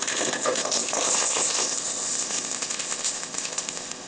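Coconut paste being poured into a pan of simmering curry: a dense run of small crackles and wet splats, busiest in the first two seconds and thinning out towards the end.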